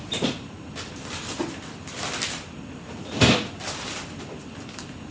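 Refrigerator door being opened and pushed shut, a few clunks and knocks with the loudest thump about three and a half seconds in; the door does not latch.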